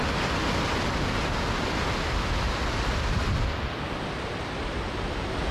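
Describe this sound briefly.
Small waves on a calm sea breaking and washing up a sandy beach, a steady hiss of surf over a low rumble of wind on the microphone.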